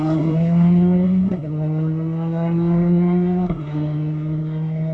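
Rally car engine under hard acceleration, its pitch climbing steadily and dropping sharply at each upshift, about one and a half and about three and a half seconds in.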